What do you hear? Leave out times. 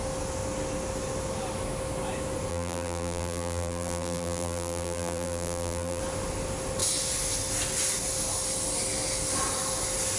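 ESAB CNC plasma cutter cutting 1/4-inch mild steel.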